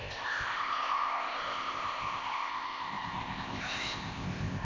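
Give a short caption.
Volleyball rally in a gymnasium: the ball is struck back and forth with sharp hits, and players shout calls over the gym's crowd noise.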